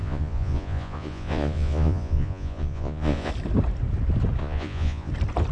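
Boat on open water with wind buffeting the microphone: a continuous, uneven low rumble with irregular gusts and splashes.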